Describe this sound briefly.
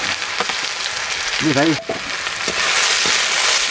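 Sliced potatoes, onion and greens sizzling in hot oil in a metal wok, stirred and scraped with a metal spatula.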